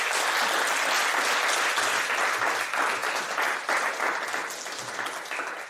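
Audience applauding, starting at once and holding loud, then dying away over the last couple of seconds.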